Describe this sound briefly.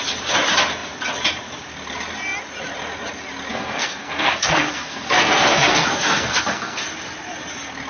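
Manitou TLB 844S backhoe loader running while its bucket smashes through a masonry wall.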